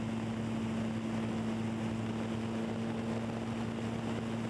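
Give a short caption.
R/C Super Cub model airplane's motor and propeller running at a steady pitch, heard from a camera on board, with air rushing past.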